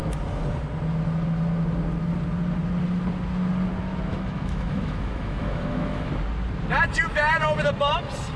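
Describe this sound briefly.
Fiat 124 Spider Abarth's 1.4-litre turbocharged inline-four running at a steady cruise, heard from the open cockpit with the top down over a low rumble of road noise.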